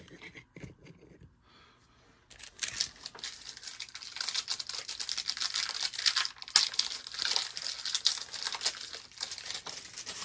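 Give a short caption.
A few light knocks.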